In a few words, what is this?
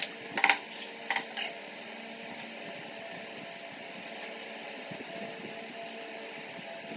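wooden blocks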